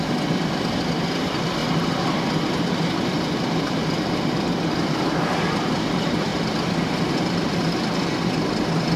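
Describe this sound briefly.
Steady road, tyre and engine noise of a car cruising at highway speed, heard inside the cabin.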